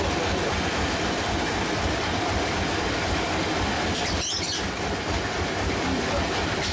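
Sawmill machinery running loud and steady with a fast rhythmic rattle, and a brief high squeal about four and a half seconds in.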